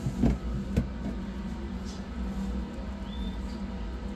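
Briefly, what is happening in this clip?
A cat eating wet food from a plastic bowl.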